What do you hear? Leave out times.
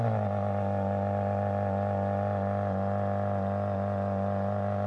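Fire engine's auxiliary pump running steadily, its engine changing speed in steps.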